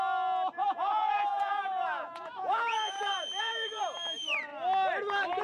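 Several people shouting and cheering loudly over one another, cheering a cricket shot. About two and a half seconds in, a long high-pitched whoop is held for nearly two seconds.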